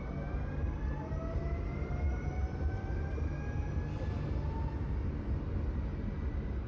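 Renfe Class 465 Civia electric multiple unit moving off, its traction motors whining in several tones that rise steadily in pitch as it gathers speed, over a steady rumble of wheels on rail.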